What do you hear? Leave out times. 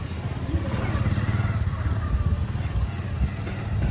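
A motorcycle engine idling steadily, a low pulsing rumble, with faint voices in the background.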